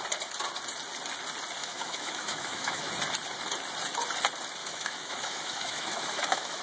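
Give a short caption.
Nickel-sized hail falling with rain: a steady hiss dotted with many sharp clicks as hailstones strike the ground and pavement.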